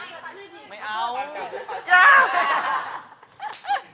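Young people's voices chattering and laughing, with a loud, high-pitched cry about two seconds in and a short squeal near the end.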